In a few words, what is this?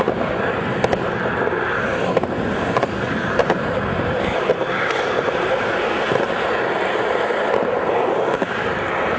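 skateboard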